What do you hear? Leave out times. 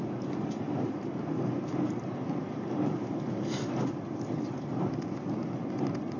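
Inside a KiHa 261 series diesel express railcar under way: a steady rumble of wheels and engine with small rail ticks.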